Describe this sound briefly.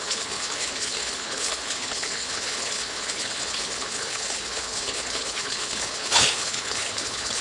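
Spicy catfish and Thai eggplant stir-fry simmering in a steel wok over a gas burner: a steady sizzling, bubbling hiss.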